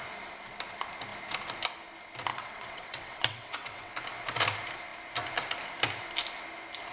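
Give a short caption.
Irregular small clicks and taps of hands handling a laptop wireless card and its screws, as the card is worked free and lifted out of its slot.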